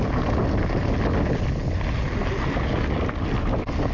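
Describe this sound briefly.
Wind buffeting the microphone over the knobby tyres of a full-suspension Giant Reign mountain bike rolling fast on loose, rocky dirt, with frequent knocks and rattles from the bike over the bumps.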